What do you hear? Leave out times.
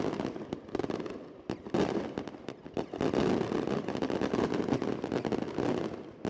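Daylight fireworks battery: aerial shells and firecrackers bursting in rapid, overlapping bangs and crackles. The bangs come in waves.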